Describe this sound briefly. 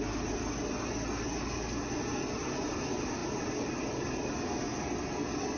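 Handheld gas blowtorch burning with a steady rushing hiss, held on without a break.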